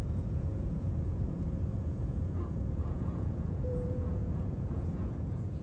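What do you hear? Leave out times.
Airbus A320-family airliner's engines and airflow heard from inside the cabin: a loud, steady low rumble.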